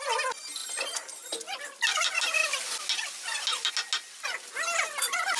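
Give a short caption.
Mallet knocking on a wooden door frame.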